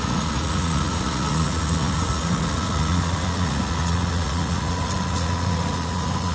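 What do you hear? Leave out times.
Kubota combine harvester's diesel engine running steadily as it harvests rice: a continuous low drone with a faint high whine over it.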